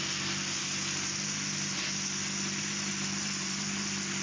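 Competition pulling tractor's engine running flat out under load, dragging the weight sled down the track: a steady, unbroken drone with a heavy hiss over it.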